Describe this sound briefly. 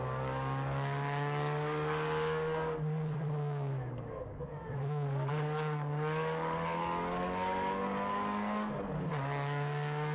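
Opel Astra rally car's engine under hard acceleration, heard from inside the car: the revs climb in long sweeps and drop sharply several times at lifts and gear changes.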